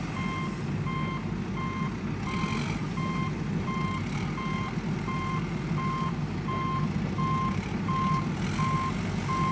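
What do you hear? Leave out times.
Heavy truck engine running with its reversing alarm beeping: one high beep repeated at an even pace over a steady low rumble.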